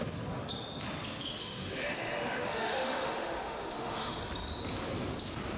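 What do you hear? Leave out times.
Basketball game sounds in a large gym hall: the ball bouncing on the court, short high-pitched squeaks of players' shoes, and players calling out, all echoing in the hall.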